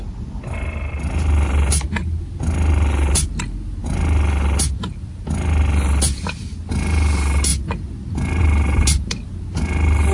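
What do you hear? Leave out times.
Electric breast pump running.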